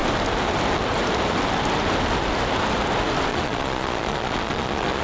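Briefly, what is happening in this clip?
Heavy downpour falling hard on a camping tarp overhead: a loud, steady, dense hiss of rain.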